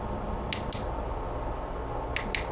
Sound effects > Objects / House appliances
A flashlight clicking on or off.